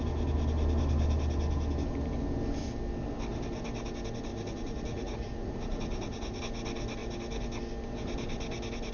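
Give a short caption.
Coloured pencil rubbed back and forth on paper: steady soft scratching of shading strokes.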